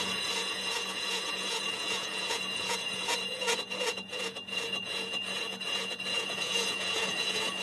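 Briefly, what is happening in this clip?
Lathe boring the inside of a cast iron brake drum: the cutting tool scraping steadily against the spinning iron, with a steady high whine over the rough cutting noise.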